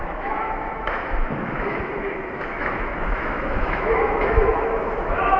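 Ice hockey play in an indoor rink: a steady hiss of skates on the ice, with a few sharp clacks of puck and sticks against it, and voices carrying through the arena.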